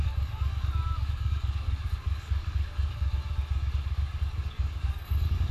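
Ducati motorcycle engine running at low speed in stop-and-go traffic, a steady low throb that grows louder about five and a half seconds in as the bike pulls ahead.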